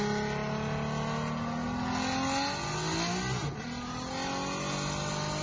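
Toyota Mark II's 2JZ-GTE inline-six, fitted with a large Garrett GTX4202 turbo, accelerating hard, heard from inside the cabin. The engine pitch climbs, drops sharply at a gear shift about three and a half seconds in, then climbs again.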